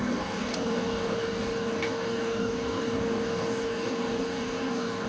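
Steady mechanical hum, like a fan or air conditioner, with a constant mid-pitched tone running through it.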